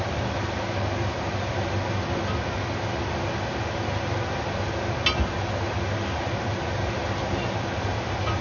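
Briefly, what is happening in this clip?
Kitchen extractor fan running with a steady whoosh and low hum.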